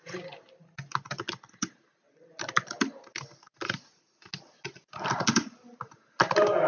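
Typing on a computer keyboard: irregular clusters of keystrokes, the densest and loudest run near the end.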